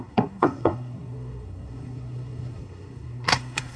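Knuckles knocking on a panelled wooden door: about four quick raps in the first second, then a few sharp clicks near the end.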